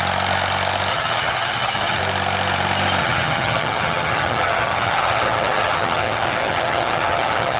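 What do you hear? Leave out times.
New Holland TT55 tractor's diesel engine running steadily while pulling a tined cultivator through the soil.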